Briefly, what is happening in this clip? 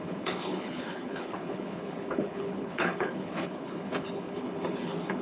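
A cleaver knocks and scrapes on a wooden cutting board while minced garlic is scooped up on the blade and tapped off onto a ceramic plate.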